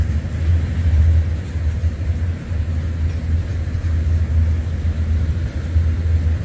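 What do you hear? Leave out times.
MTH O27 toy train locomotives running steadily around three-rail track on conventional AC power. There is a continuous motor and wheel drone with a strong low hum.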